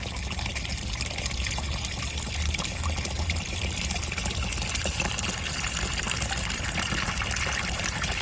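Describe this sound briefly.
A thin stream of water pouring into a shallow pool.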